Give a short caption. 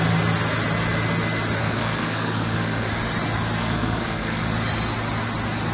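Two-colour flexographic printing machine running steadily, film feeding through its rollers: a constant mechanical hum with a faint high whine.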